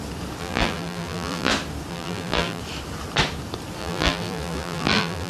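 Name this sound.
hand slaps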